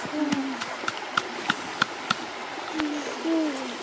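Stone pestle knocking in a coconut-shell bowl as chili peppers are crushed: sharp knocks about three a second, over the steady rush of a shallow stream. A few short low calls fall in pitch, the loudest about three and a half seconds in.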